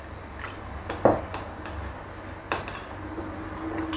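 Metal spoon stirring gelatin powder into water in a ceramic bowl, clinking against the bowl a few times, the loudest clink a little under one and a half seconds in.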